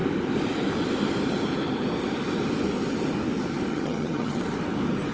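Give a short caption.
Jet engines of a Boeing 787-9 airliner heard from a distance as it rolls out on the runway after landing: a steady rumble with a faint high whine above it.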